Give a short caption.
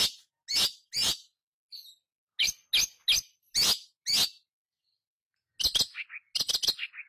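Long-tailed shrike singing in long, rapid chattering phrases that waver up and down in pitch.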